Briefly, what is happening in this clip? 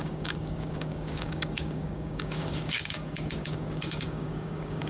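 Sharp metallic clicks of a spiral ratchet screwdriver being handled, as its bit and spiral extension are snapped into the chuck.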